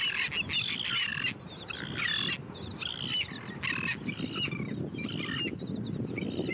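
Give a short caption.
A mixed flock of royal terns, black skimmers and gulls calling, with many short, harsh calls overlapping continuously.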